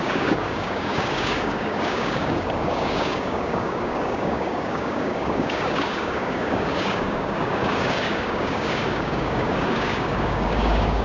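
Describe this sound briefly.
Rushing water of a rocky freestone trout stream running over shallow riffles.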